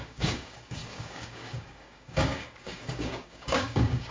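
Flaps of a large cardboard carton being handled and folded down: several separate dull knocks and rubs of cardboard, the strongest about two and a half seconds in and again near the end.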